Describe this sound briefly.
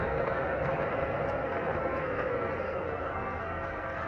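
O scale model train running on its track: steady rolling of the wheels on the rails with the whine of the locomotive's motor, heard close up from a camera riding in a gondola car.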